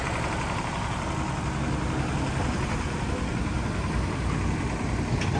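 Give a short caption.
Diesel engine of heavy machinery idling steadily, an even low running with no revving.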